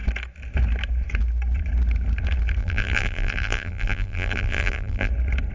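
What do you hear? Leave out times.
Mountain bike ridden along a dirt forest trail, heard from a GoPro on the bike or rider: a steady wind rumble on the microphone with frequent knocks and rattles as the bike goes over bumps.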